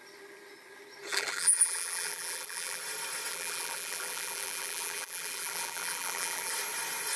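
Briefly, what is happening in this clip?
Sieg SX2P mini mill spindle running at 200 RPM with a steady motor whine.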